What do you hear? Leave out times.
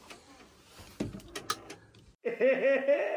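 A sliding door pulled open with a short rushing scrape and a few clicks.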